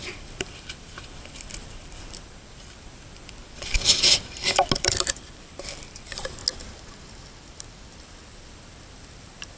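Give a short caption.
Water sloshing and splashing in a metal bowl as a waterproof action camera is dipped in and out of it, with its housing tapping against the bowl, in several irregular bursts of splashes and taps.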